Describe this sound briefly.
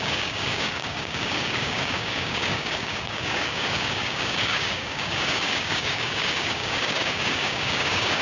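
Emergency survival blanket of thin foil-coated plastic crinkling and rustling as it is unfolded and wrapped around the body, a dense crackling rustle that swells and eases as it is handled.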